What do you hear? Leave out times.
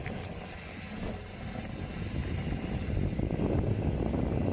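Wind buffeting the microphone and the rumble of a fast downhill ride over a trail. The noise is steady.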